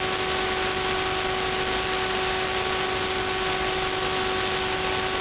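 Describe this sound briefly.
Steady electrical hiss with a constant humming tone and its overtones, unchanging throughout: the noise of an analog FPV video link's audio channel, with no motor sound.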